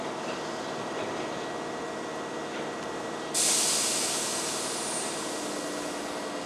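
Keihan 9000-series electric train standing at the platform, its equipment giving a steady hum with fixed tones. About three and a half seconds in, a sudden loud hiss of compressed air starts and fades away over a couple of seconds.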